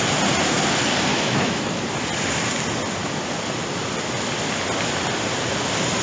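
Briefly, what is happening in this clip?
Rough sea surf: waves breaking and foaming as they wash ashore.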